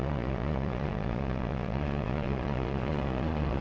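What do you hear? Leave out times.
Dune buggy engine running at a steady pace while driving, a constant low drone under wind and tyre noise.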